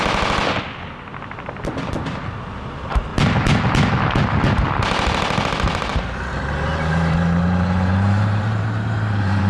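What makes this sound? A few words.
armoured vehicle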